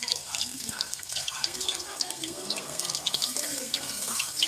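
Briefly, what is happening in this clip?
Ngohiong rolls deep-frying in hot oil in a wok: a steady sizzle thick with fine crackling and popping, stirred now and then by a metal utensil.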